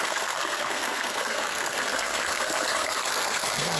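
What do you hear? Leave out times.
Small forest stream trickling and splashing over soil and stones, growing steadily louder.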